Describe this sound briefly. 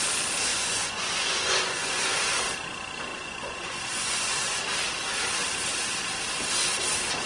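A damp rag wiped back and forth over a scraped, finished plywood cabinet top to clear off the scraping dust, a rubbing hiss that swells and fades with each stroke.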